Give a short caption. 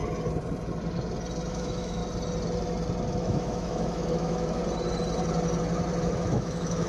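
Diesel engine of an EC 5250 single-drum road roller running steadily with a deep rumble as the machine rolls over a freshly graded dirt road.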